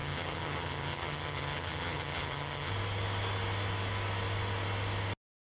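Small electric blowers running with a steady whir and low hum, inflating plastic-bag birds; the sound cuts off abruptly near the end.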